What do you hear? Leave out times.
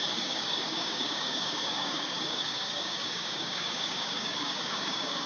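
Steady high-pitched insect drone in the forest.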